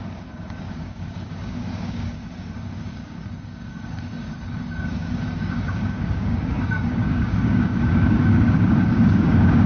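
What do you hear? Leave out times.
Passenger train's diesel locomotive sounding its horn as it approaches.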